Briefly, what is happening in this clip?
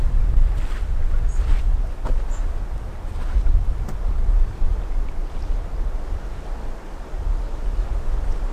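Wind buffeting the microphone, a low rumble that gusts and eases.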